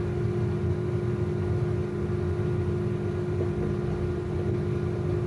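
Steady low machine hum with a constant faint tone running through it, unchanging throughout.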